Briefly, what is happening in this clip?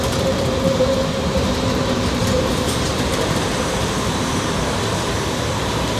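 Hannover Stadtbahn TW 6000 light-rail cars running on the tracks.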